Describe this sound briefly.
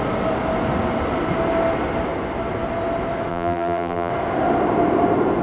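Jet airliner engines running at a distance.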